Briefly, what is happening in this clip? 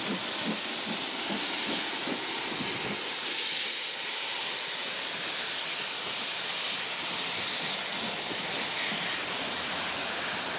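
GWR 45xx Small Prairie 2-6-2 tank locomotive No. 4555 pulling away with a train, with steady exhaust beats over the hiss of steam.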